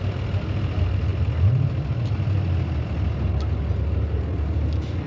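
A car engine idling with a steady low rumble, which swells briefly about one and a half seconds in.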